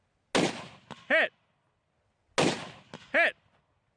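Two AR-15 rifle shots about two seconds apart, each answered under a second later by a short ring from a distant steel target being hit.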